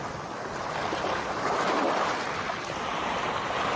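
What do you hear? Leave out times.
Surf washing onto a beach.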